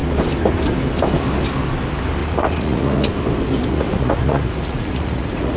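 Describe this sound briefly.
Soft wet squishing and small clicks as soaked eggplant strips are handled, squeezed and mixed by hand in a bowl of vinegar water, over a low steady hum.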